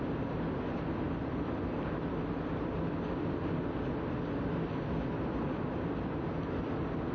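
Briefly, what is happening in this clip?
Loud, steady mechanical running noise with no breaks, like heavy machinery or an engine.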